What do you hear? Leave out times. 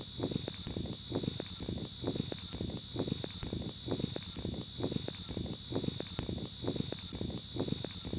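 A cicada singing: a loud, steady, high-pitched buzz that holds one pitch without a break.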